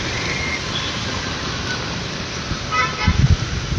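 Street traffic noise with a short car horn toot about three seconds in; a fainter, higher brief toot sounds under a second in.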